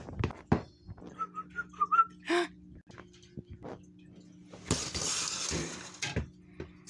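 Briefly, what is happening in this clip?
A plastic Slinky Dog toy being handled, with a series of knocks and taps.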